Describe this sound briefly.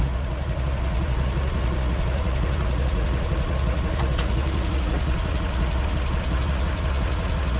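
LBZ Duramax 6.6-litre turbo-diesel V8 idling steadily, hot from a hard burnout.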